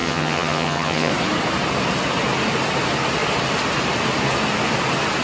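Steady rushing noise, even throughout, with no distinct events.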